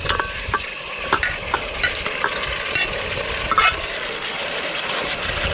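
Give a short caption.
Chicken curry sizzling in a pan as a spoon stirs it.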